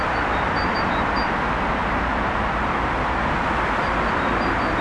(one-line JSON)
{"title": "IJ-tunnel, Amsterdam, Nederland - Wasted Sound IJ-tunnel", "date": "2019-12-04 12:39:00", "description": "Wasted Material\n‘‘In our mind it simply still has to be useful and this is where creativity comes in. The need to create gets filled with this big pile of material with potential, if only it could be figured out what ....... The big collection of materials that ones where useful and now became useless triggers our creativity. Driven by fear of messing up the ecological system. Personally I see waste as the base where creativity can grow on.’’", "latitude": "52.38", "longitude": "4.91", "altitude": "2", "timezone": "Europe/Amsterdam"}